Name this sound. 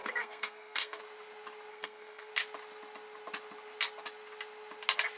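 rolling pin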